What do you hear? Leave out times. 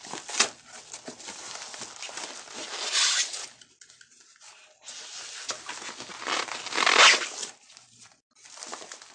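A mailing envelope being torn open by hand, and the plastic wrapping of its contents crinkling as they are pulled out, in irregular bursts of tearing and rustling.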